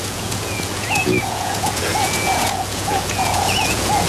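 Birds calling: one bird gives a short, low call over and over in a quick, even rhythm, starting a little after a second in, while other birds add a few higher chirps and warbles.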